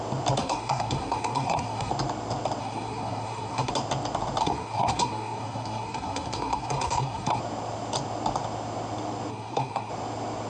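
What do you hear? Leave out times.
Typing on a computer keyboard: irregular keystrokes throughout, with a few much louder key presses among them, over a steady low hum.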